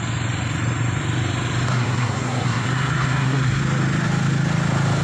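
A motor vehicle's engine running steadily, growing louder as it draws closer toward the end.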